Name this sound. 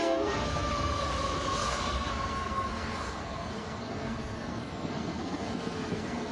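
freight train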